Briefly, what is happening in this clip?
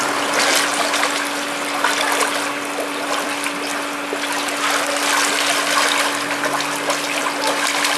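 Water churned by a swimming-pool swim jet's counter-current, a steady rushing, with repeated splashes from a swimmer's front-crawl arm strokes. A steady hum runs underneath.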